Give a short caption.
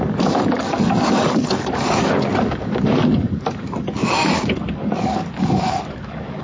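Water washing against the hull of a small plywood sailing skiff under way, with wind on the microphone.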